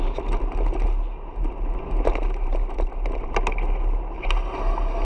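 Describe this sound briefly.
Off-road motorcycle riding on a dirt track, engine and wind noise on the bike-mounted camera with a strong low rumble, while the knobby tyres rattle over gravel and splash through shallow water.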